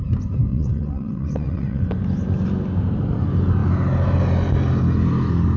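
Background vehicle noise: a steady low hum, with a rushing sound that swells over the second half.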